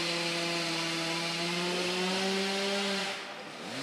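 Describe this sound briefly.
Gasoline chainsaw cutting wood: idling.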